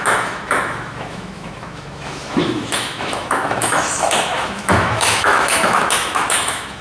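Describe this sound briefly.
Table tennis ball clicking back and forth off bats and table in a doubles rally.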